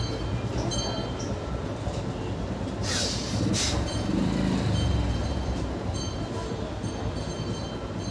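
Hands rubbing the skin of the face and forehead during a head massage, with two short rustling swishes about three to four seconds in, over a steady low rumble.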